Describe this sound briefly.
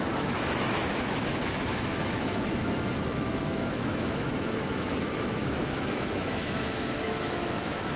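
Ocean surf.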